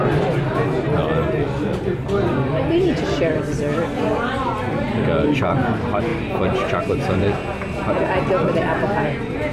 neoscenes: Bill Johnsons Big Apple Steakhouse